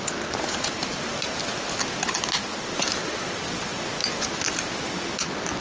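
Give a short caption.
Thin gold foil chocolate-coin wrapper crinkling in the fingers as its corners are folded over: short, sharp crackles and clicks at irregular moments, a dozen or so.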